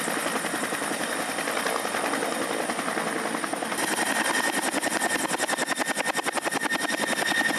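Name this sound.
engine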